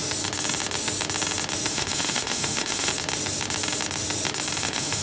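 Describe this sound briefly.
3D galvo CO2 laser engraving machine marking the surface of tempered glass: a steady hissing noise with fine rapid crackle and a low steady hum.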